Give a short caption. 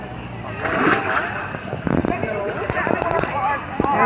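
Children's voices and shouts around a swimming pool.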